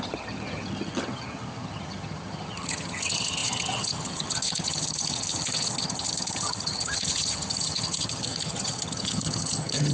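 A person urinating onto gravel: a stream of liquid splashing on the stones, starting about two and a half seconds in.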